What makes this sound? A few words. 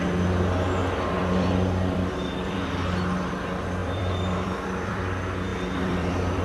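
drone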